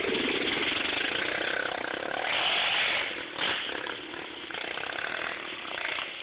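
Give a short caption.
Enduro dirt-bike engines revving hard under load as riders climb a steep hill, the pitch repeatedly rising and falling as the throttle is worked.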